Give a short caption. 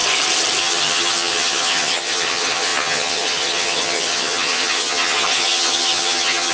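Raw chicken breast pieces sizzling in hot oil in a frying pan: a steady hiss.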